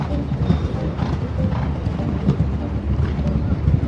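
Hoofbeats of a horse cantering on a sand arena, a string of dull irregular thuds over a steady low rumble.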